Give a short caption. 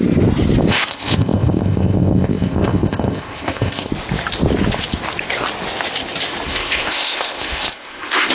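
Footsteps on pavement.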